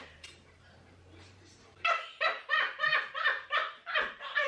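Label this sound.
laughter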